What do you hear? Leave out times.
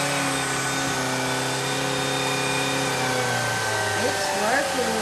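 Cordless stick vacuum switched on for a first test.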